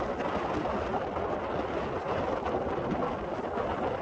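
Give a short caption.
Aermacchi MB-339 jet trainers flying an aerobatic display overhead: a steady rushing turbojet noise that holds an even level throughout.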